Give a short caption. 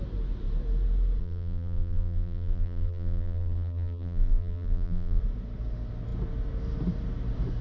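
Interior sound of a Skoda Fabia II's 1.6 TDI common-rail four-cylinder diesel driving slowly in city traffic: a steady low engine rumble whose pitch rises and falls as the car accelerates and slows, with tyre noise from the wet road.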